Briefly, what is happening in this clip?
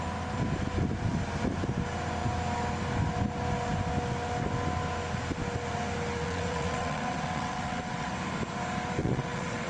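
Sennebogen 6140E HD dragline crane's Cat C27 diesel engine running steadily under working load.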